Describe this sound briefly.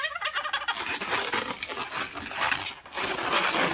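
Inflated latex twisting balloons squeaking and rubbing against each other and the hands as the balloon fish is handled and its eye drawn on with a marker.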